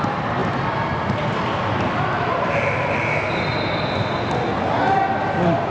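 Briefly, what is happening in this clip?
Basketball being dribbled on a hardwood gym floor during play, with players running and spectators' voices echoing through the hall.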